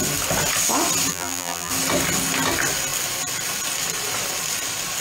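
Pasta with mussels and cannellini beans sizzling gently in a frying pan while it reduces to a creamy sauce, with a few light knocks of a utensil in the first three seconds.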